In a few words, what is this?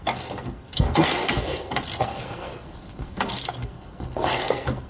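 socket ratchet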